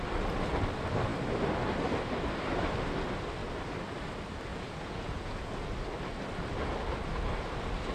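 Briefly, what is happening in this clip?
Wind blowing on the microphone over the steady, surf-like rush of an erupting lava fountain, with scattered faint crackles.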